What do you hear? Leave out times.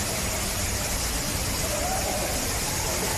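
Steady rushing noise of a small waterfall running over rocks, with faint voices in the background.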